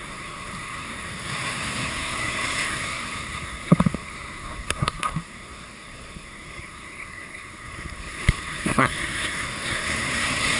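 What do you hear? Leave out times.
Ocean surf surging and foaming over algae-covered jetty rocks close to the microphone, the wash swelling and easing.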